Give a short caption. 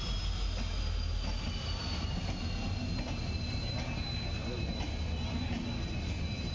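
A passenger express train pulling into a platform.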